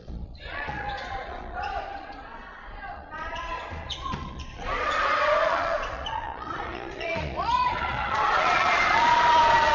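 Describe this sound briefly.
A volleyball being struck again and again during rallies in a gymnasium: sharp slaps of hands on the ball, echoing in the hall. Players and spectators shout.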